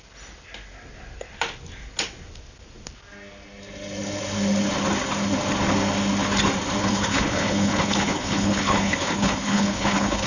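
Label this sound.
washing machine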